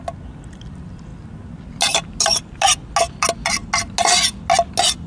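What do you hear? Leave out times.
Metal fork clinking and scraping against a metal camp pot while the last of the food is scooped out.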